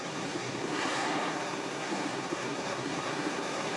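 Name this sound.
truck engine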